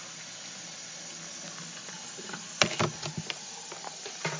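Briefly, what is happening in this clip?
Tap water running steadily into a sink and down its drain while the drain joint is checked for a leak. Occasional knocks.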